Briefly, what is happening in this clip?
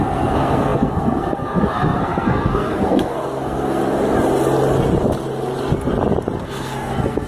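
Helicopter flying overhead: a steady rotor thrum with a low engine drone.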